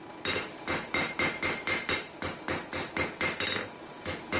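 Hand hammer striking a hot 3/8-inch rebar spoon handle on an anvil, about three to four blows a second with a ringing note from the anvil. The blows come in two runs with a short break between them, as the tapered end of the twisted handle is forged and straightened.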